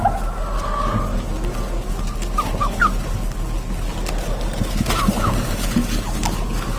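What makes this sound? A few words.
turkey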